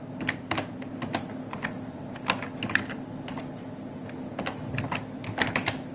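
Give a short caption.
Computer keyboard typing: short bursts of keystrokes broken by pauses, with a few single sharp clicks, over a steady low hum.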